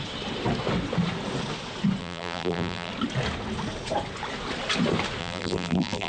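Wind buffeting the microphone and waves slapping against a small boat's hull in uneven splashes and knocks, busier near the end.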